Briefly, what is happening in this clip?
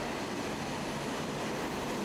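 KTX-I high-speed trainset passing through the station at low speed: a steady, loud noise of wheels running on the rails.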